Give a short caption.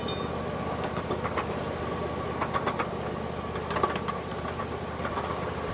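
Miniature ride-on train rolling along its track: a steady running noise with scattered clicks of the wheels over the rail joints.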